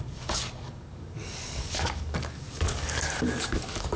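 Boxes being handled on an aluminium stepladder: faint rustling, then a few light knocks and clicks in the second half.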